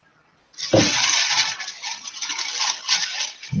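A knock about a second in, then about three seconds of irregular rustling noise.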